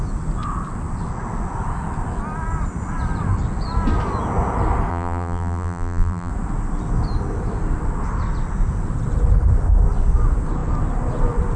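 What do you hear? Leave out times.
Crows cawing repeatedly in the background, over low rumbling and rubbing noise close to the microphone.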